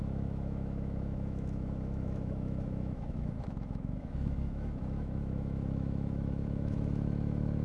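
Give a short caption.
BMW GS Adventure's boxer-twin engine running at an easy cruise during a motorcycle ride.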